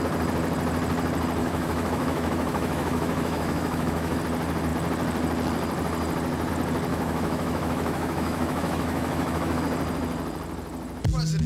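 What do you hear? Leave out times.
Helicopter running steadily with its rotor turning.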